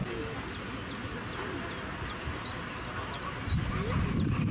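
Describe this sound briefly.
A steady low engine hum.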